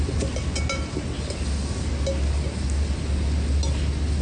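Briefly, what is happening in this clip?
Cooking utensils clinking and tapping against metal pots and dishes, a dozen or so light, irregular strikes, some with a short ring, over a steady low hum.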